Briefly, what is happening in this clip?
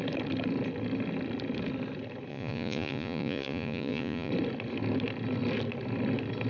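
Steady low rumble of a bicycle's tyres and drivetrain, picked up through a bike-mounted camera on a slow, steep climb, with scattered light ticks.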